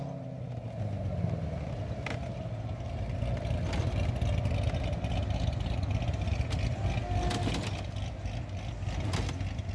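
A C7 Corvette Stingray's 6.2-litre LT1 V8, fitted with a big aftermarket cam and running the factory Z06 exhaust, gives a quick rev that rises and falls right at the start. It then runs steadily at low revs as the car pulls away.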